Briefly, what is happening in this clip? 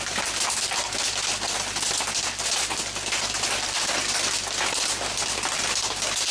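Heavy rain on a tin shed roof: a dense, continuous popping patter of many small hits, over a steady low electrical hum.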